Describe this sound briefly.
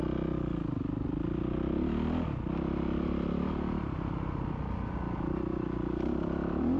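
Enduro dirt bike engine heard from on board while riding a rough trail. It revs up and eases off again and again.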